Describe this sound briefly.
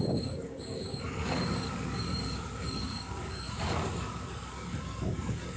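Truck running at road speed, heard from inside the cab: a steady engine and tyre rumble with road noise, and a few brief knocks or rattles.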